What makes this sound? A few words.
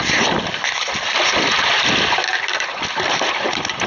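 water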